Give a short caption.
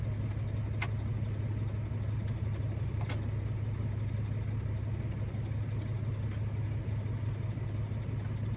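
Truck's diesel engine idling steadily, a constant low hum heard from inside the cab. Over it come several sharp clicks and taps as dash trim and switch panels are worked into place.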